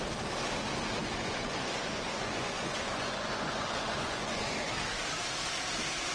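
Steady, loud rush of severe-storm wind and heavy rain buffeting a vehicle, heard from inside the cab.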